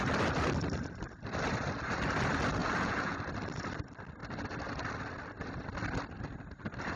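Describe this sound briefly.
Typhoon winds gusting at around 50 m/s, buffeting the microphone.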